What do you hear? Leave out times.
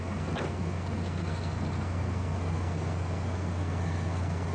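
VIA Rail stainless-steel passenger cars rolling past close by: a steady rumble of steel wheels on rail, with a couple of sharp clicks.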